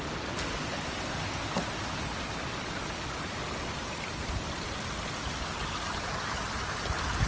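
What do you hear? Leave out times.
Water trickling steadily through and out below a stick-built beaver dam, a soft even rush.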